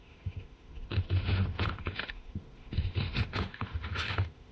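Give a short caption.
Hands working a scored, salted peacock bass on a plastic plate set on a plastic kayak: irregular scrapes and sharp clicks and knocks of plate against hull.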